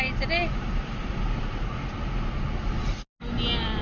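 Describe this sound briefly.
Loud low rumble of road and wind noise inside a moving car's cabin.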